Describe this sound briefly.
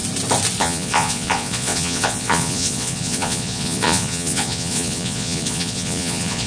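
Chopped onion and garlic sizzling in a frying pan over a gas flame, with a utensil clicking and scraping against the pan at irregular intervals as they are stirred.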